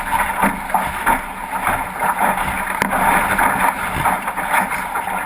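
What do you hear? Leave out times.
A 505 racing dinghy sailing through chop: a steady rush of water along the hull, with frequent slaps and knocks as the hull meets the waves.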